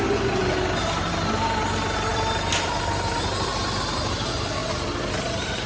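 A motor vehicle's engine running steadily with a low rumble, with a single faint click about two and a half seconds in.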